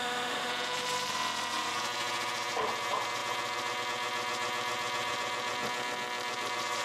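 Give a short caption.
Amplified homemade string instrument played with a cordless drill held against its strings: a dense, steady drone of many sustained tones, with a few slow pitch slides and short scrapes.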